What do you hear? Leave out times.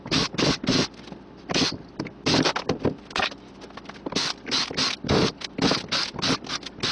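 A cordless drill-driver backing screws out of a plywood crate, heard as many short, sharp bursts in quick succession.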